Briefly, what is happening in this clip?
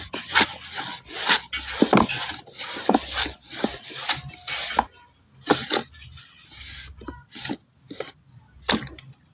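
Wooden hand-worked banana slicer (pasah) cutting kepok bananas into thin chips, its pusher scraping through the wooden chute over the blade in sharp strokes.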